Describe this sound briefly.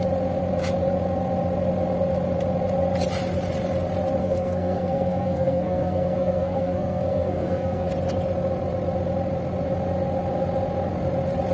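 A boat's diesel engine running steadily at constant speed: a low drone with a steady hum that holds its pitch throughout.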